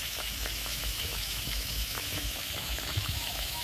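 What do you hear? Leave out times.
Flour-coated chicken pieces frying in hot oil in a cast-iron pot: a steady sizzle with frequent crackling pops.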